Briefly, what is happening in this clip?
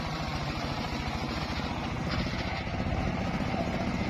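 Homemade engine-driven circular sawmill running steadily, its large blade ripping boards from a mahogany log.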